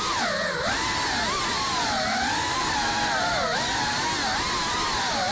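GEPRC Cinelog 35 cinewhoop FPV drone's brushless motors and ducted propellers whining, the pitch swinging up and down quickly and continually as the throttle is worked in fast flight, with a sharp dip right at the start.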